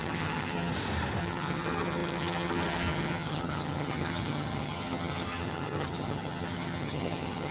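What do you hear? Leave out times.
Automated side-loader garbage truck running, its hydraulic grabber arm lifting and emptying a wheeled trash cart into the hopper.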